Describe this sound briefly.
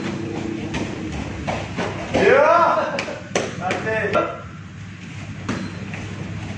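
Sparring with boxing gloves and padded body protectors: sharp slaps and thuds of strikes landing at irregular moments.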